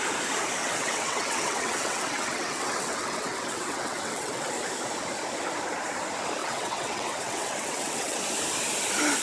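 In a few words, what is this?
waterfall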